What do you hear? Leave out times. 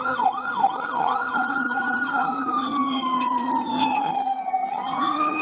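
Emergency vehicle siren. A wail rises and holds, slides slowly down.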